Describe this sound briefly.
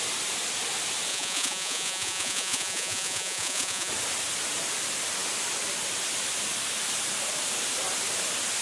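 Waterfall: a steady rushing hiss of falling water, unchanging throughout.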